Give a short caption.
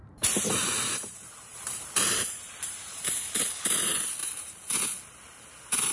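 Water jetting from a garden hose spray nozzle onto grass.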